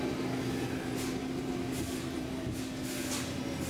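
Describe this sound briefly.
Interior of a Stockholm Metro C15 subway car running through a tunnel: steady rumble and wheel-on-rail noise.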